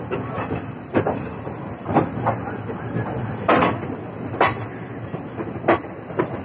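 Moving passenger train's wheels clattering over rail joints and points: irregular sharp clacks, the loudest about three and a half, four and a half and five and a half seconds in, over a steady rolling rumble, heard from the coach's open door.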